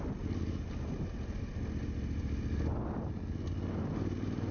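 Yamaha Ténéré 700's parallel-twin engine running steadily as the bike rides over dirt, mixed with wind rushing over the action camera's microphone.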